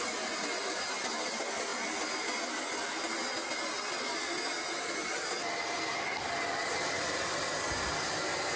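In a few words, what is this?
vacuum cleaner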